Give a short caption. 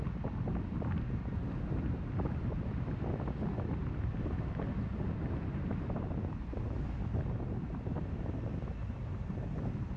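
Car driving along a city street: a steady low rumble of road and wind noise, with small knocks and rattles scattered through it.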